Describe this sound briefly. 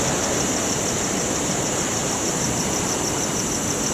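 Crickets chirping in a rapid, steady high pulse over the low, continuous wash of ocean waves that swells gently now and then.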